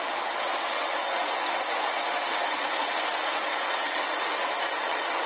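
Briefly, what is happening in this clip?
KiHa 47 diesel railcar, its diesel engine giving a steady, even drone with a few held tones and no change in level.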